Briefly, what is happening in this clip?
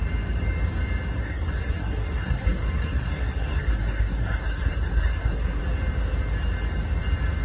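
BNSF diesel locomotive engines running steadily.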